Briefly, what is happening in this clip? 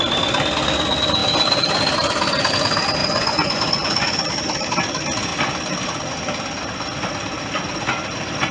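English Electric Class 20 diesel locomotive passing at speed.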